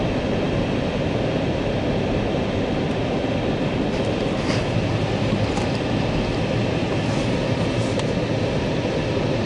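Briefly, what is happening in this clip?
Cabin noise of a 2021 Chevrolet Suburban Z71 being driven: steady road and engine noise.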